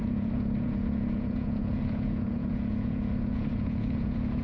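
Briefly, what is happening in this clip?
A car driving at a steady speed on a paved road: a constant engine drone with tyre and road noise, unchanging throughout.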